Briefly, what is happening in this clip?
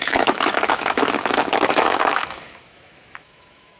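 Car tyre slowly rolling over and crushing small brittle objects: two long spells of loud, dense crackling and crunching.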